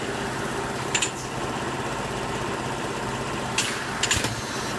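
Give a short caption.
Automatic rotary bottle filling and capping machine running: a steady motor hum under frequent sharp clicks and clacks as bottles and caps move through the star wheel and cap feed.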